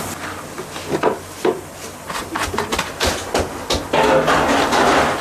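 Irregular knocks, taps and clatter of containers being handled, with a scrape lasting about a second two thirds of the way in, as a plastic bowl is pressed against freshly steamed rice in a granite stone mortar.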